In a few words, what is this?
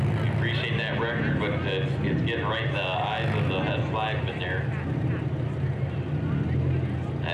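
car engine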